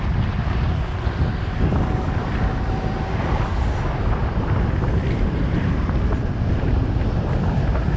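Wind buffeting the microphone of a bicycle-mounted action camera while riding, over the engines of a queue of cars and trucks alongside.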